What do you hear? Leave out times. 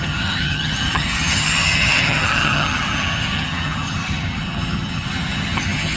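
Electric motors of small 1/14 and 1/18 scale RC buggies whining as they race around the track, the pitch rising and falling as they accelerate and slow.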